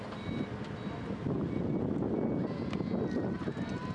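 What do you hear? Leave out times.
Wheelchair lift on a van's rear door beeping its warning tone in a steady repeating pattern while the electric lift runs, lowering the platform to the ground.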